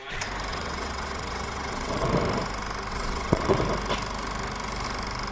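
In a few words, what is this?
sound effect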